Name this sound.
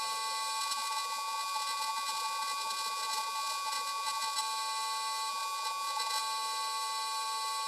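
lathe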